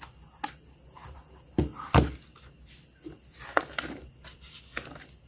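A ring-bound journal being handled on a wooden desk: its elastic band slipped off, the plastic cover opened and pages turned, giving scattered soft clicks and knocks, the loudest a low thump a little over two seconds in. A steady high-pitched drone, like insects chirring, runs underneath.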